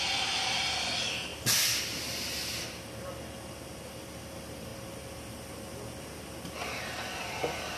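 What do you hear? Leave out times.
Milltronics RH-19 CNC vertical machining center running.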